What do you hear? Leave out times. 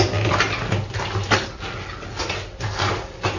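Rubber boots stamping on and grinding lettuce and other food on the floor of a bathtub: a dense, irregular run of wet squelches, squishes and crunches.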